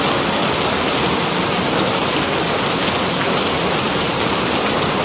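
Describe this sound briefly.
Steady rain falling: an even hiss of many small drops that keeps the same level throughout.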